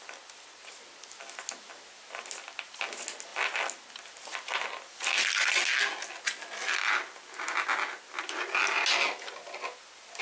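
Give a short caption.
Metal circular knitting needles clicking and scraping against each other as stitches are knit, with yarn rustling in the hands. The clicks come irregularly.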